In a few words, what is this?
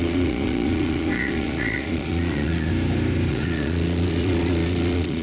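boat engine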